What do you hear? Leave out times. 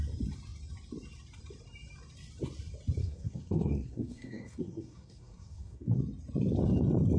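Wind buffeting the microphone in rough gusts.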